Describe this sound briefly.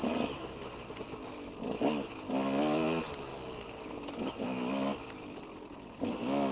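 KTM 200 two-stroke dirt bike engine revving in repeated throttle bursts, its pitch climbing with each burst and dropping back between them.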